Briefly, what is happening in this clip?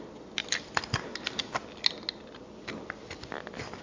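Light clicks and taps of small 3D-printed plastic parts being handled and pressed into place on a 3D-printed Millennium Falcon model.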